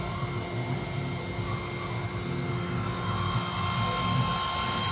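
AccTek CNC router's spindle running and cutting into the sheet, a steady machine whine with several high tones over a fluttering low rumble; another high tone joins about three seconds in.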